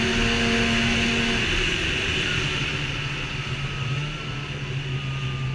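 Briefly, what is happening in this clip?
Snowmobile engine running hard at speed with a loud rush of wind and track noise.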